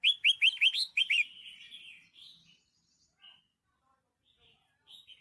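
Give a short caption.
Red-whiskered bulbul calling.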